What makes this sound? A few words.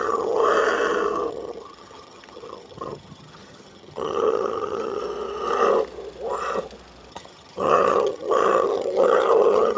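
human voice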